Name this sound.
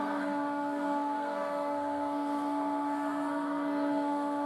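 air horn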